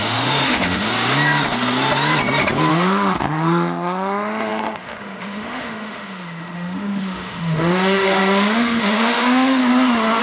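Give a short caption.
Rally cars on a snow-covered stage passing one after another, three in turn, with engines revving hard, the pitch climbing and dropping through the gears.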